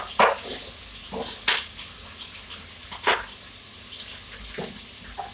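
A few short, separate clinks and knocks of a cooking utensil against a frying pan, the sharpest about one and a half seconds in.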